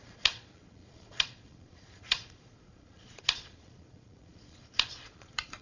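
Kitchen knife slicing a tomato, each cut ending in a sharp tap of the blade on a white plastic cutting board, about once a second, with a few quicker taps near the end.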